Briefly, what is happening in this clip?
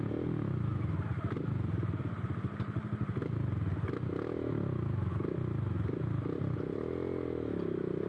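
Dirt bike engine running hard while riding, its pitch rising and falling over and over as the throttle is worked and the gears change.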